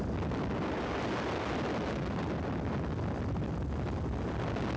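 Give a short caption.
Wind rushing over the microphone of a moving motorbike, mixed with road and engine noise.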